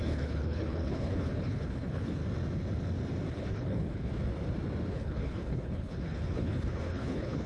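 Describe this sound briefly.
Motorcycle riding at speed, heard through a phone microphone inside the rider's helmet.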